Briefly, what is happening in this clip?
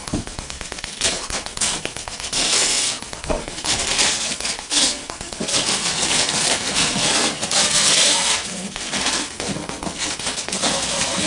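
Gift wrapping paper being torn off and crumpled while presents are unwrapped.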